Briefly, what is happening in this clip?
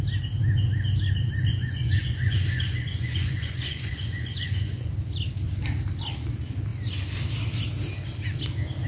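Repeated high chirping trills, each a long run of evenly spaced chirps at one pitch, over a steady low outdoor rumble.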